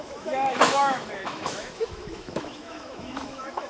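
Indistinct voices of a group of people, loudest in a short burst about a second in, then faint talk with a few light ticks.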